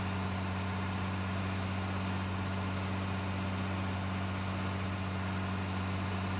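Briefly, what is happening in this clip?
A purse-seine fishing boat's engine running steadily while under way, with an even low drone that does not change.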